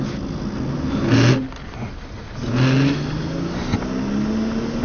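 5000-watt e-bike's electric motor whining as the bike pulls away, its pitch climbing steadily from about three seconds in as it gathers speed. Two short rushes of noise, about a second and a half and three seconds in.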